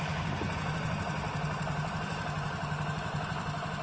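Freshly rebuilt air-cooled single-cylinder motorcycle engine idling steadily a couple of seconds after starting. It runs smoothly with no abnormal noise after its new bore and piston work.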